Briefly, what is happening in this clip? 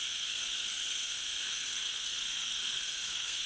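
SATAjet RP paint spray gun, air set at 30 PSI, spraying red base coat as a faint, steady hiss of air and atomised paint.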